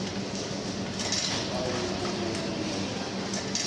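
Coins dropped one at a time into an ice vending machine's coin acceptor, clinking twice, about a second in and again near the end, over a steady low hum.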